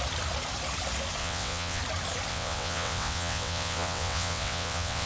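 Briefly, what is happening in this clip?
Steady hiss and splash of running water.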